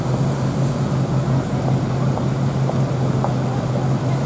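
Street traffic: a steady low engine hum from cars and utes idling in a queue.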